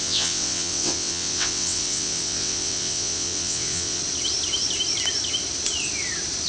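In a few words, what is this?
birds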